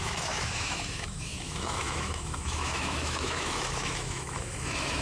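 Rustling and crackling of coffee-plant leaves and branches handled close to the microphone, an uneven hiss broken by small sharp clicks.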